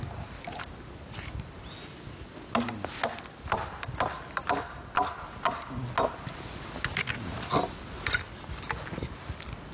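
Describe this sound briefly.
Hatchet chopping dry wood into kindling.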